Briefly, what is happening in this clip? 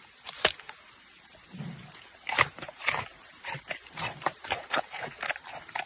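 Giant panda chewing raw pumpkin: rapid wet crunches and mouth smacks.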